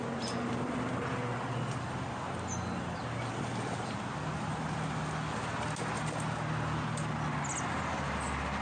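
Garden birds calling faintly, short squeaks and chirps over a steady low hum, with one sharp click about five and a half seconds in.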